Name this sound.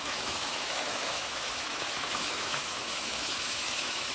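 hiss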